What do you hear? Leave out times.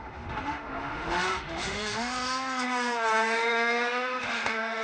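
Rally car engines revving hard.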